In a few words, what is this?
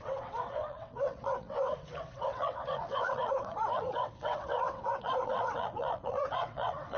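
dog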